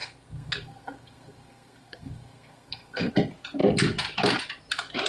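Small screwdriver clicking against a screw in the laptop's plastic base as the screw is driven in. A couple of faint ticks come first, then a quick run of louder clicks, about three or four a second, over the last two seconds.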